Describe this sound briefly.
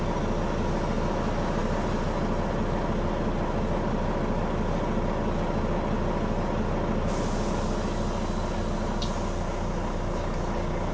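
Dublin Bus GT-class double-decker heard from inside.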